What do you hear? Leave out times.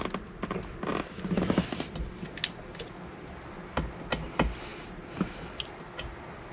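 Old window tint film being peeled off car glass, crackling and creaking in scattered small clicks as its adhesive lets go, with one sharper click late on.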